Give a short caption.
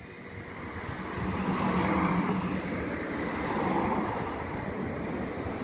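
Road traffic: cars passing one after another on the street, each swelling and fading.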